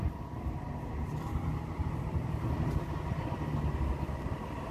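Steady low rumble of vehicle engines in city street traffic.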